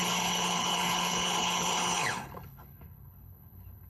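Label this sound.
oil pump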